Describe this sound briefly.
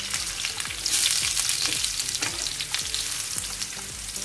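Garlic, dried red chillies and curry leaves sizzling in hot oil for a tadka, stirred with a wooden spatula.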